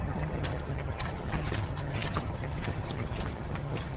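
Footsteps of a person walking on a paved path, about two steps a second.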